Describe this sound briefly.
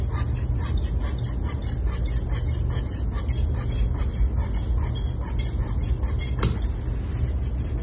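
Large tailor's shears snipping through cloth on a cutting table.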